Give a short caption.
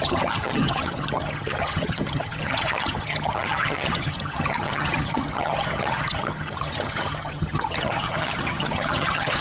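Double-bladed kayak paddle strokes: the blades dipping and splashing in the water on alternate sides, with irregular small splashes and drips throughout.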